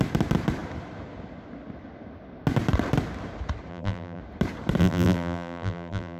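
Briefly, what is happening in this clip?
Aerial firework shells bursting in a professional display: sharp bangs, many in quick runs.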